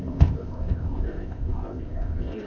silent landscape garden, Ryoanji, Kyoto - what is there about this garden, synonym for silence